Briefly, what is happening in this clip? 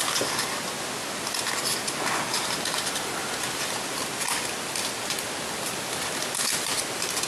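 Origami tissue-foil paper being folded and creased by hand: scattered crinkles and sharp little clicks of the stiff foil paper.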